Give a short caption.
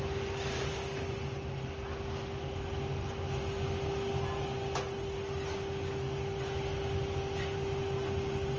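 Workshop machinery running steadily: an electric motor's constant hum over a low rumble, with occasional short metallic clicks and knocks.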